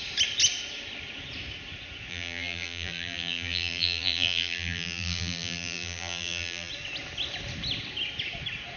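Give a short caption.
Small birds chirping and calling, a scatter of short high notes.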